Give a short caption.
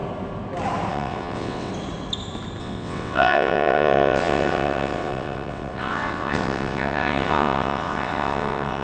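Badminton rally in a large indoor hall: a series of sharp racket strikes on the shuttlecock, with players' voices calling out between the shots.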